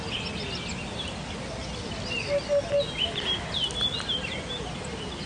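Eurasian hoopoe giving its low three-note 'hoop-hoop-hoop' call about halfway through, three short even notes. Small songbirds chirp and trill higher up throughout.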